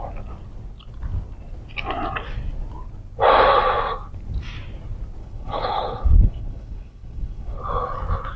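A woman breathing hard from exertion, close to the microphone: four noisy breaths about two seconds apart, the loudest a little after three seconds in.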